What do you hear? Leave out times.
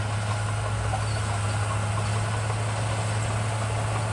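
Heavy diesel engine of road-building machinery running with a steady low drone.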